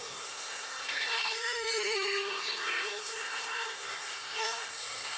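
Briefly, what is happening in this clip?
A handheld rotary tool runs at high speed, cutting a hole in a plastic car kick panel for a tweeter pod.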